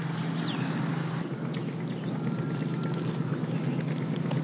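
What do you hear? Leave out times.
Outdoor ambience.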